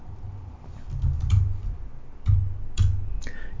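A few light, scattered computer mouse clicks with soft low thumps underneath, before a voice comes back in near the end.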